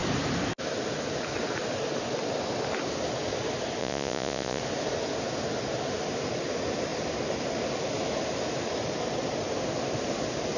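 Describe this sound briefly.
Steady rush of a fast-flowing river, an even wash of water noise that barely changes.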